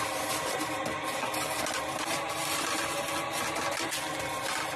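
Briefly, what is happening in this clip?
Hands handling things in a small room: a wall cabinet door, sharp clicks from a plastic wipes container and its lid, and crinkling and rustling as the container and wipes are handled.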